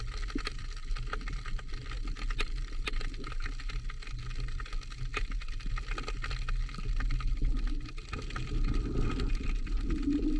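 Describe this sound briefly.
Seawater sloshing and splashing as crabs are lifted from shallow water by hand, over a steady low hum.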